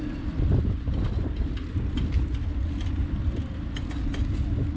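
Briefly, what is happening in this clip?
Riding a bicycle along a paved park path: a steady low rumble of wind on the camera microphone and tyres rolling on asphalt, with a hum and scattered small clicks and rattles.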